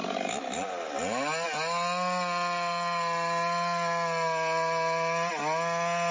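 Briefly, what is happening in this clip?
Homemade long-bar chainsaw running at high revs and cutting through johar wood, its pitch sagging each time the chain bites into the cut.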